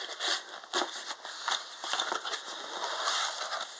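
Cardboard subscription box being handled and opened by hand: two sharp clicks about a second apart, then soft rustling and scraping of cardboard and paper.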